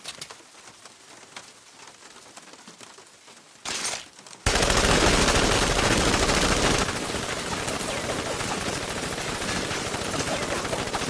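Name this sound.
rain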